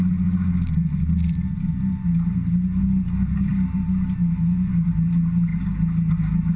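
Mitsubishi Pajero off-road race car being driven, its engine running steadily under way with its pitch dipping and rising slightly, heard close up from inside the front wheel well along with tyre and road noise.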